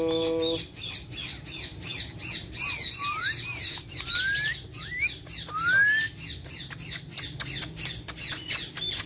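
Indian ringneck parakeets chirping and squawking in short rising and falling whistled calls, among many sharp clicks. A held, voice-like call opens the sound for about a second.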